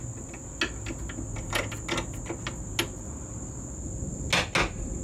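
Light metallic clicks from hands working a wood lathe's three-jaw chuck, then two sharp knocks in quick succession near the end. A steady high-pitched whine sounds throughout.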